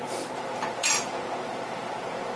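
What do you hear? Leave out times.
Tools and parts being handled on a wooden workbench: a few sharp clacks.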